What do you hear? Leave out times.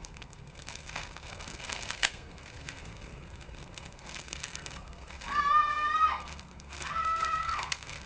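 Thin clear plastic bag crinkling as it is handled and worked over a coconut sprout's shoot.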